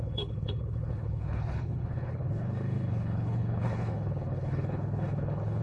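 Honda VFR800F's V4 engine running steadily. Its pitch rises and falls briefly about two seconds in, and lifts again a second later, as the throttle is opened.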